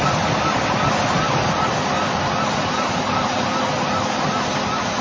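Crowd roaring after a goal, with a wavering tone that rises and falls about three times a second above the crowd noise.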